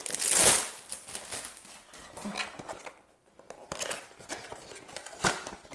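Perfume packaging being unwrapped and opened by hand: irregular crinkling and rustling, loudest in a rush about half a second in, with small clicks and a sharp knock near the end.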